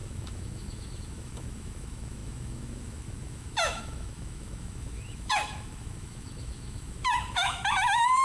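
Custom diaphragm coyote howler blown by mouth. It gives two short barks that drop sharply in pitch, a couple of seconds apart, then two quick yips, and near the end a long howl that rises and then holds its pitch.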